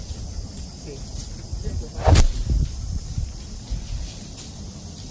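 A person drinking coconut water straight from a freshly opened green coconut, with a low rumble of wind on the microphone. A single sharp knock a little over two seconds in is the loudest sound.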